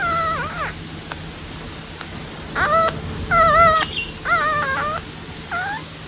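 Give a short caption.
Young puppy crying.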